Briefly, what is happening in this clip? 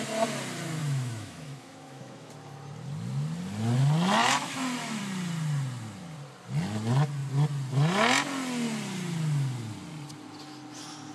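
Mercedes-Benz E350 coupe's 3.5-litre V6 running through a straight-piped exhaust with the mufflers deleted. It idles, is revved several times with each rev climbing and dropping back.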